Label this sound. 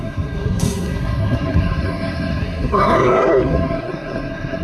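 train horn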